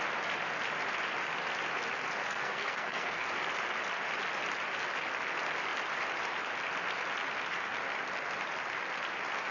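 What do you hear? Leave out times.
An audience applauding steadily, a dense even clapping that slowly grows quieter.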